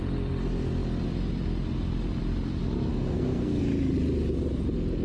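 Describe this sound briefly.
Suzuki GSX-R1000R inline-four engine idling steadily while the bike stands still.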